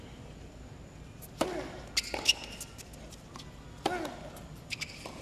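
Tennis ball struck with rackets on a hard court: a serve a little under one and a half seconds in, then a return and further sharp hits and bounces of the rally.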